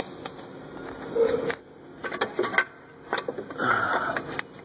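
Irregular clicks and light metallic taps from hand tools and parts being handled around the alternator, as a bolt and cover are worked loose.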